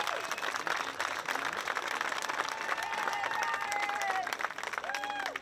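Audience applauding with dense, steady clapping, giving way to a man's voice at the very end.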